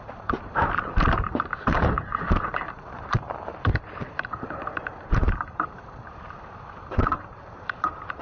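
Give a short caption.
Irregular knocks, clicks and rattles from a fat-tire e-bike and its mounted camera being walked and shifted about beside plastic trash bins, over a steady hiss.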